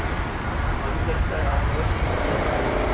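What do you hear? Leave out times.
City street traffic noise.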